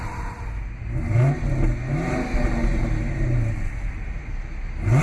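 A 5.7-litre HEMI V8 in a 2015 Dodge Charger R/T idling, then revved in three quick blips: about a second in, about two seconds in, and near the end. Each time the pitch rises sharply and then settles back to idle.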